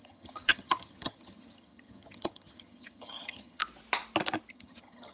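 Jiggly jelly slime being pulled out of its jar and handled, giving irregular wet clicks and squelches.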